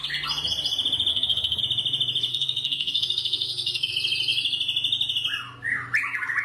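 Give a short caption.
White-rumped shama of the Bahorok local variety singing loudly.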